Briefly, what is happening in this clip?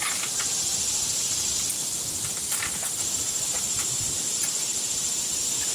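Steady high-pitched drone of insects.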